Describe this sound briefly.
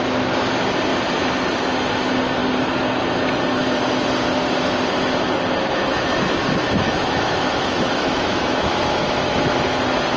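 Steady mechanical hum of machinery at a Panama Canal lock while its miter gates swing open. A few brief hisses come through the hum.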